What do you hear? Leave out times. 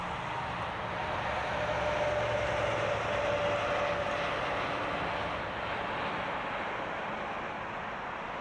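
Boeing 777-300ER's GE90 turbofan engines at approach power as the airliner comes in to land: a steady jet hiss and roar that grows louder as the plane nears.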